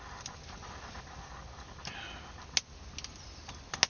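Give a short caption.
Wood fire of thin kindling sticks crackling, with sharp irregular pops, some much louder than others. Small birds call in the background with short falling whistles.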